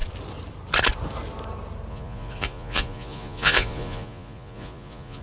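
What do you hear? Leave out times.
Kahr CW9 9mm pistol fired again and again at an uneven pace, sharp single shots with several fired in quick pairs.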